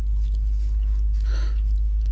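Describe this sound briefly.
Steady low wind rumble on the microphone.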